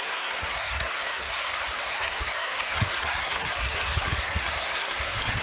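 Shallow stony moorland stream running steadily over rocks, cutting in suddenly just after the start. Low gusts of wind buffet the microphone, growing stronger near the end.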